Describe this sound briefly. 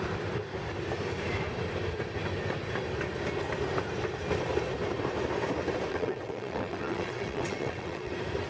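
Freight cars of a sulfur train rolling past, a steady noise of steel wheels running on the rails.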